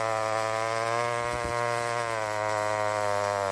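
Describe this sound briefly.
McCulloch 10-10 Automatic two-stroke chainsaw running at high revs while cutting through a fallen log, its pitch wavering up and down as the chain loads in the wood.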